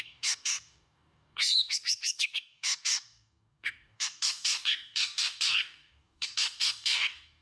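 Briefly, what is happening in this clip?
Long-tailed shrike singing in full voice.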